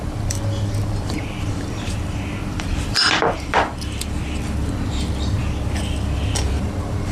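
Metal clinking as a screwdriver is worked against the engine's steel control-linkage bracket: a quick cluster of three or four sharp clinks about two and a half seconds in, with faint small ticks of handling around it.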